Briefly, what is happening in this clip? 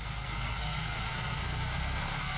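John Deere 5050D tractor's three-cylinder diesel engine running steadily under load while pulling a tine cultivator through wet soil.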